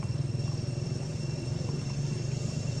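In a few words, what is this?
vehicle engine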